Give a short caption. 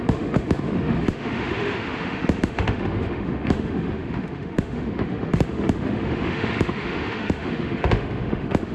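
Fireworks display: many sharp bangs of bursting shells in quick, irregular succession over a continuous low rumble.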